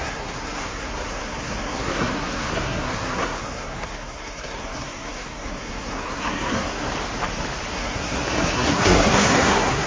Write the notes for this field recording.
Binaural recording of waves hitting rocks in the small cove near the beach. Binaural recording made with DPA 4560 on Tascam DR 100 MK III.